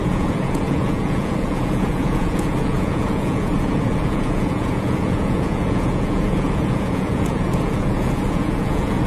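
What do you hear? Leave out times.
A steady low machine hum.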